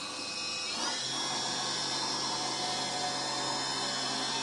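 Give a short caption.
Spindle of a Deckel Maho DMC 60 U machining centre running with no cut: a steady, many-toned whine.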